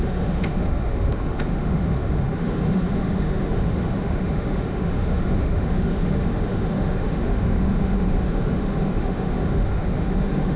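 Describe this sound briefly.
Steady cockpit noise of a twin-engine jet airliner taxiing: a low engine and air-conditioning rumble that holds even throughout.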